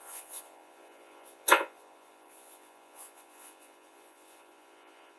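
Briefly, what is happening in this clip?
Scattered faint clicks and taps of small tools and plastic model-kit parts being handled on a workbench.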